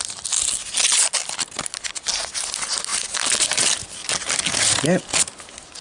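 Foil sticker packet being torn open and crinkled by hand, a dense run of crackling and sharp crinkles that dies down about four and a half seconds in.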